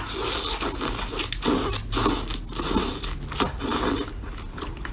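Close-up eating: sauced food being bitten off bamboo skewers and chewed, a run of short wet, noisy mouth sounds about every half second.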